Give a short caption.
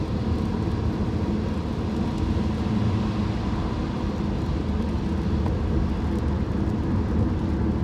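Steady low road rumble inside a moving car's cabin on a wet freeway, from tyres and engine.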